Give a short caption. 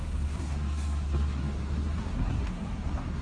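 Off-road vehicle's engine running low and steady while it crawls up a steep, rocky trail, heard from inside the cab, with a few faint clicks and creaks.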